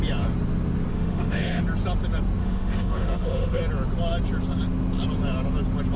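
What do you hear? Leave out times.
Cammed 5.3 L LS V8 pickup heard from inside the cab while driving, with steady road noise.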